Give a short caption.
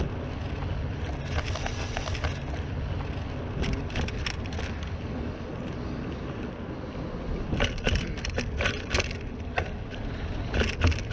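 Mountain bike riding over a dirt trail: the steady rumble of wind on the microphone, broken by repeated spells of rattling and clicking as the bike and tyres go over rough ground.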